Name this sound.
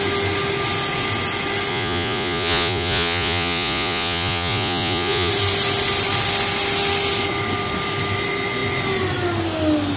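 CNC router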